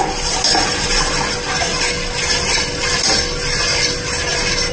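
Steel spoon stirring sugar water in a stainless-steel saucepan, scraping around the pan with a few sharp clinks against the metal: one near the start, one under a second in and one a little past three seconds.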